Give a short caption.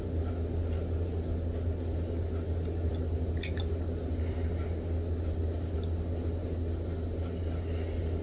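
Whittling knife making small cuts in a wooden frog carving.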